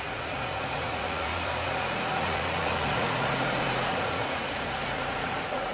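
Roller conveyor of a crate stacking line running, its drive motor humming as a stack of plastic crates rolls along. The hum swells about half a second in and eases off near the end, with a couple of light clicks.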